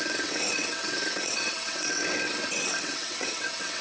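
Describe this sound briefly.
Electric hand mixer running, its beaters whisking a runny egg, sugar and oil cake batter in a glass bowl, with a steady motor whine and a few brief louder clatters.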